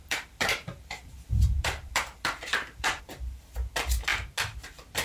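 Tarot cards being shuffled by hand, an overhand shuffle giving a quick, faint run of card slaps and flicks, about four a second.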